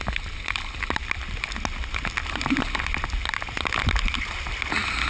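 Floodwater sloshing and gurgling right at a GoPro's waterproof housing, with a low rumble and many irregular sharp ticks of water drops striking the housing.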